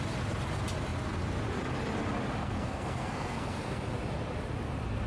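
Steady road-traffic noise: a low, continuous rumble of vehicle engines under a general outdoor din, with a single sharp click about half a second in.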